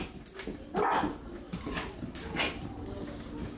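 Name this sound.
dog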